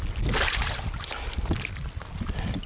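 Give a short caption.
Wind buffeting the microphone in a loud low rumble, over a pike's splashing as it thrashes at the surface while being landed by hand.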